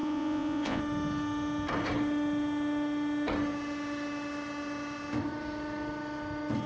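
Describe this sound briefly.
Electro-hydraulic pump unit driving a field-hospital container's hydraulic legs, running with a steady hum and several sharp clicks as the legs move.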